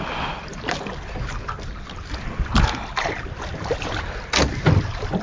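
Water slapping against a small outrigger boat drifting at sea, with irregular knocks and thumps against the hull.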